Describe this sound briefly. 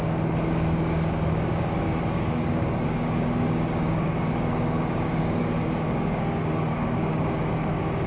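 Steady drone of a light propeller aircraft's engine in level flight, heard from inside the cabin.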